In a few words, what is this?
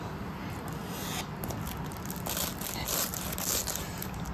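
pastry cutting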